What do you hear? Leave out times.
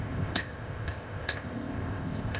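A spoon clinks against cookware in scattered light taps as liquid is poured and stirred for a sauce.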